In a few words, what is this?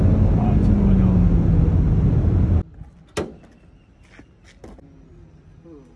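car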